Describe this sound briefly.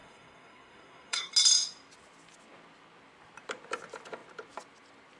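Metal tools and small engine parts clinking.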